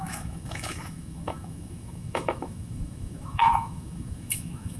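A hand handling a thin plastic drink bottle, giving faint crinkles and a handful of separate short clicks and taps, the loudest about three and a half seconds in.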